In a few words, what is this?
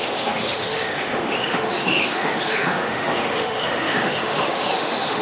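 birds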